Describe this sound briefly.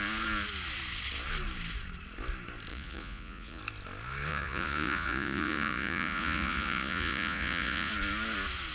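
A 450cc four-stroke motocross bike engine, heard from the rider's helmet, revving up and backing off over and over as it is ridden hard around the track, with wind rush on the microphone.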